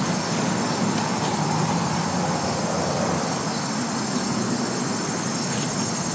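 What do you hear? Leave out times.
A steady chorus of insects chirring over a soft, even outdoor hiss.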